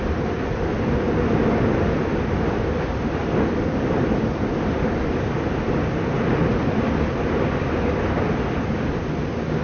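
Steady low rumble of an erupting volcano, with lava surging and fountaining in its crater.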